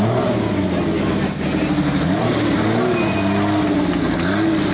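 Historic Porsche 911 rally car's air-cooled flat-six engine, revs rising and falling about four times as the car pulls away at low speed.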